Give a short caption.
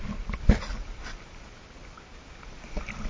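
Creek water sloshing and gurgling around a camera held just under the surface while a brown trout is released by hand. The sound is muffled.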